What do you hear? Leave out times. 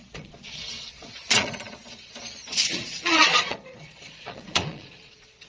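A few sharp metallic knocks and clicks from work on a truck's clutch assembly, with a short squeal whose pitch wavers.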